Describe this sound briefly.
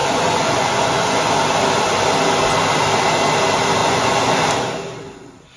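Hand-held hair dryer running steadily at full blow, its air pushed down through a 50 mm plastic drain-pipe frame into a pair of shoes to dry them.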